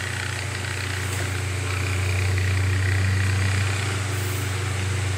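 Hawaiian Breeze 9-inch table fan running on low speed: a steady motor hum with the soft rush of its blades.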